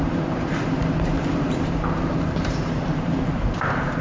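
Footsteps on a hard floor as people walk into a tank room, with a few scattered knocks and a sharper knock near the end, over a steady low machinery hum.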